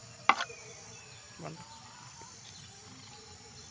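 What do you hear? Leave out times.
A kitchen knife knocking on a wooden cutting board as ginger is cut: about six sharp knocks, unevenly spaced. Under them, night insects trill steadily at a high pitch.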